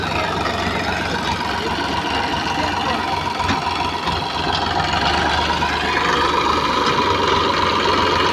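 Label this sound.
tractor engine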